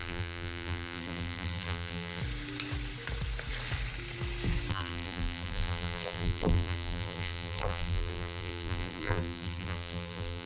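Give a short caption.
Diced pork, onion and shrimp paste sizzling in a nonstick wok while a wooden spatula stirs and scrapes through them, with scattered sharp clicks of the spatula against the pan.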